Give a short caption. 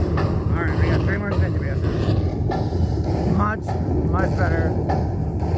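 Buffalo Link slot machine tallying a bonus win, the win meter counting up, with a steady, dense din from the machine and the casino around it and short wavering tones over it at several points.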